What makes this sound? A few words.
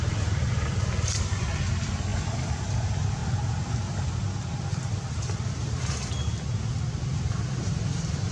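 background rumble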